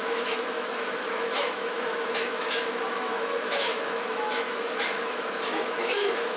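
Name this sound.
hum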